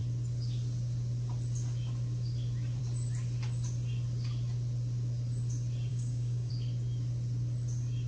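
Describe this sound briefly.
Small birds chirping over and over, short high calls that fall in pitch, over a loud steady low hum.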